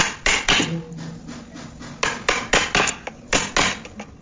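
A wood chisel being struck to chop out a notch in a softwood board: sharp knocks in quick runs of three or four, about eleven in all.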